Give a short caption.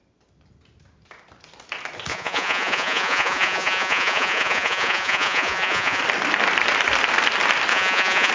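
Theatre audience applauding.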